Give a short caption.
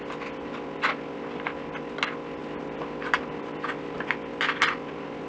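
Hand-assembling a dining chair: legs set onto the seat's mounting plate and screws turned in, giving scattered sharp clicks and taps with plastic wrap crinkling, over a steady hum.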